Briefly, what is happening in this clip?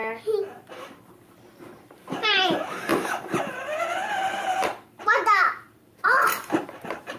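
A young child's voice making wordless babbling and drawn-out vocal sounds.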